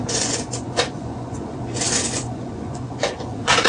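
Adhesive being applied to cardstock: two short, faint scraping strokes across the paper and a few light clicks, then a louder sharp knock near the end.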